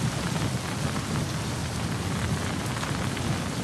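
Steady rain falling, faint and even throughout.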